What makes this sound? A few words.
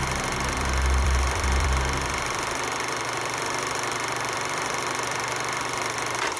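door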